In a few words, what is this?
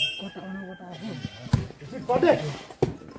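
referee whistle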